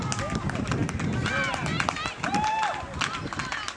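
Several people calling and shouting, with frequent short clicks and knocks among the voices.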